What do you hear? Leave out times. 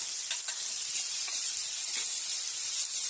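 Chicken curry sizzling in an iron kadai, with a spoonful of ghee just added.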